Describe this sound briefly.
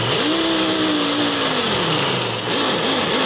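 3D-printed V10 compressed-air engine running. Its pitch rises and falls as it revs up and down.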